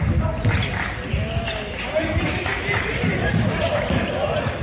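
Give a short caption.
A basketball being dribbled on a hardwood gym floor during a game, with sneakers squeaking now and then and players' voices calling out, all echoing in a large hall.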